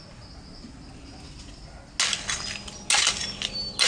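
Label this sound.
knocks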